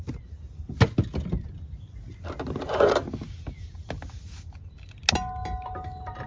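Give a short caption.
Knocks and clinks of cooking gear and a glass oil bottle being handled.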